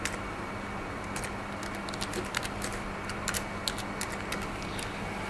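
Computer keyboard being typed on: irregular, scattered key clicks as a word is typed, over a faint steady low hum.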